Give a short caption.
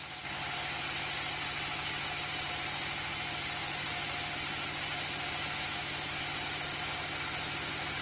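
Band sawmill running steadily with a constant machine hum, its blade cutting lengthwise through a young teak log.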